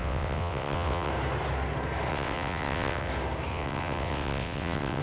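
C-130 Hercules transport's four turboprop engines running steadily: a low propeller drone under a broad rush of engine noise.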